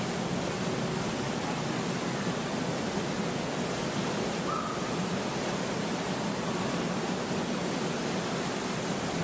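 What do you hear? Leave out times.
Steady, even rushing noise of a sightseeing boat under way on a canal, its motor and the water's wash blending into one sound.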